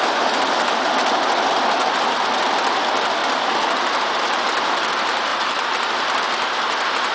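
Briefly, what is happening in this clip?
Long G-scale garden-railway freight train rolling past on its track.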